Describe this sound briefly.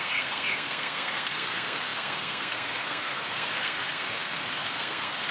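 Steady, rain-like hiss and spatter of water dripping and falling in many thin streams down the rock face of the Umbrella waterfall. A few short, high chirps sound now and then.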